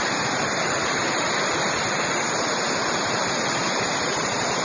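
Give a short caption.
Small waterfall pouring down a mossy rock face, heard up close: a steady rush of falling water.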